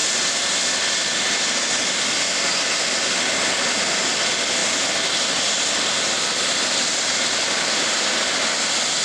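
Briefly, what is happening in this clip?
Eurocopter EC135 air-ambulance helicopter running on the ground before takeoff: a steady turbine whine under the noise of the turning rotor.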